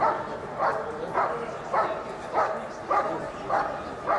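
German shepherd barking steadily at a helper hidden in a blind, about nine sharp barks at an even pace of nearly two a second: the Schutzhund bark-and-hold, where the dog holds the helper in place by barking.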